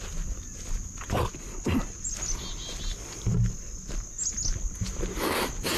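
Footsteps through overgrown marsh vegetation: a handful of irregular steps and brushing sounds.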